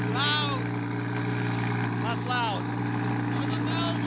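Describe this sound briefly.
Audi R8's V10 engine with a new aftermarket exhaust starting up.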